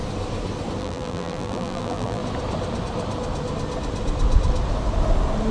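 City street traffic hum, steady, with a vehicle passing at low speed. Its low rumble swells to the loudest point about three and a half to four and a half seconds in.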